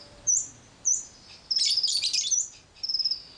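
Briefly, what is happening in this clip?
Birds chirping.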